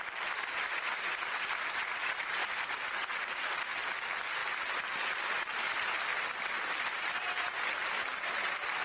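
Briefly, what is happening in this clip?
A large theatre audience applauding, a dense, steady ovation that does not let up, given as the singer takes his bows.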